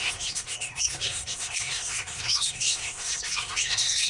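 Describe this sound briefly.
Zebra finches chirping: a busy, continuous run of short, high calls.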